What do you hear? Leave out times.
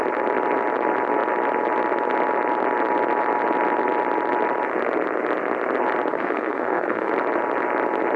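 AM radio static and hiss from a weak, distant station.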